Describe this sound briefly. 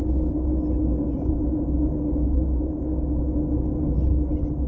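Wind noise on the microphone of a camera mounted on a moving bicycle, over the steady hum of the bike rolling along the path.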